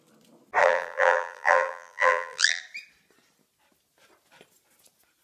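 A dog barking four times, about half a second apart, then giving a short rising yelp.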